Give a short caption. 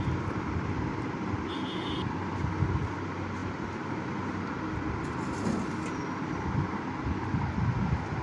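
Steady background rumble and hiss with a low hum.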